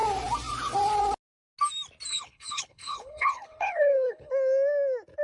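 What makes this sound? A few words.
canine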